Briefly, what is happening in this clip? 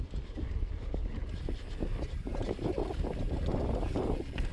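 Wind buffeting the microphone of a camera on a downhill mountain bike, over the knobby tyres rolling on a dry dirt trail.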